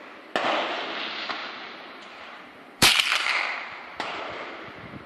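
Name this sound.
pistol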